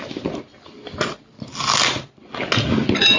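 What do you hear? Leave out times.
A man chewing and crunching a mouthful of pincho moruno with bread, garlic and onion.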